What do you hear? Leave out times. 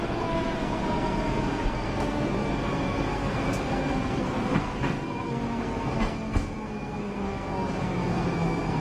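Inside a moving Moscow metro 81-740/741 'Rusich' car: running noise and wheels clattering over rail joints.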